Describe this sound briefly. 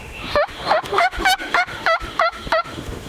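Wild turkey yelping.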